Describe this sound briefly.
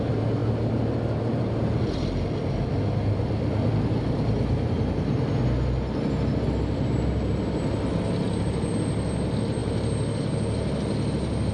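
Khlong Saen Saep express boat under way: its diesel engine runs steadily under the rush of water spraying past the hull.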